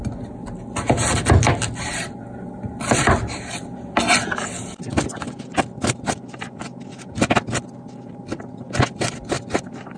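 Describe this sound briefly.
Kitchen knife slicing through a sweet potato on a wooden cutting board: irregular taps of the blade on the board with scraping strokes between them. A faint steady hum runs underneath.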